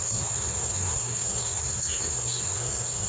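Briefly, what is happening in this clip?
Insect chorus: a steady high-pitched trill running without a break, with scattered faint clicks.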